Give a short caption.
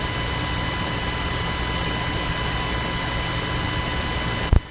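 Loud steady static: an even hiss with a buzz of steady tones and a low hum.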